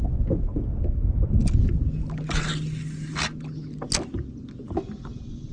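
Fishing tackle handling on a boat deck as a spinning rod is cast: scattered knocks, a brief whoosh near the middle of the cast with a short steady hum under it, and a sharp click about three and a half seconds in.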